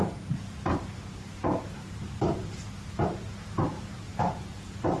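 Tennis ball bounced straight up off a racket's strings in a steady keep-up, a sharp short pock about every three-quarters of a second, eight hits in a row.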